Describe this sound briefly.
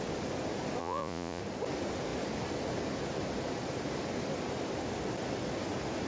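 Small waterfall pouring into a cold Alpine river pool: a steady rush of water.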